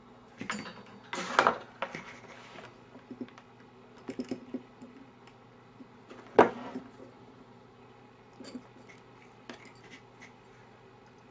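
Handling noises at a workbench: a string of sharp knocks and clatters of small tools and parts being picked up and set down, loudest about one and a half seconds in and again about six and a half seconds in, with fainter ticks near the end.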